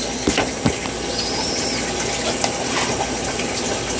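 A few light knocks and clicks about half a second to a second in, from things being handled, over a steady low hiss.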